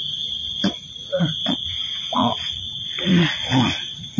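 People groaning and crying out in short, strained bursts, as if in pain, the loudest cry near the end, over a steady high-pitched whine.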